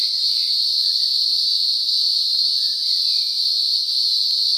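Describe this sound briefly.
Green grocer cicada (Cyclochila australasiae) singing.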